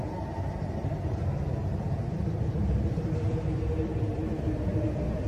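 Low, steady rumble with faint humming tones above it.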